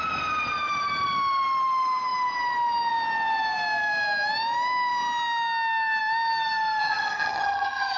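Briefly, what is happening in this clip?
Fire truck sirens responding. One siren slides slowly down in pitch and is nudged back up several times.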